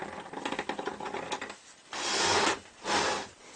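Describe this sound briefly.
Sectioned lawn mower constant-mesh gearbox being turned by a hand crank.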